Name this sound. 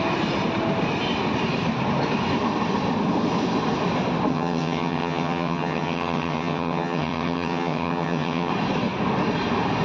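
train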